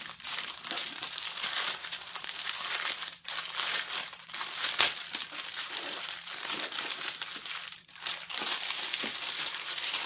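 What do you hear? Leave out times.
Clear plastic wrap crinkling as hands handle it and pull it off a bundle of small plastic drill bags.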